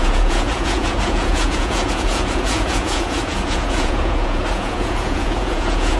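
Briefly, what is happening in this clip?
Continuous rubbing on a leather shoe during cleaning and polishing, a long run of close scratchy strokes, over a steady low rumble.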